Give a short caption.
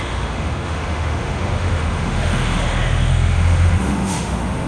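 Background motor traffic: vehicle engines running and passing, a low rumble that rises and falls.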